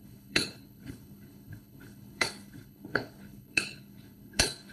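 Metal spoon stirring chopped tomato, onion and capsicum in a glass bowl, clinking sharply against the glass about six times at uneven intervals, with soft stirring of the wet vegetables in between.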